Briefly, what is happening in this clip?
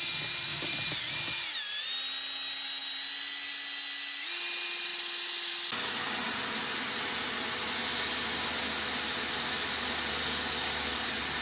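Cordless drill with a paddle mixer stirring paint in a bucket, its whine stepping up and down in pitch as the speed changes.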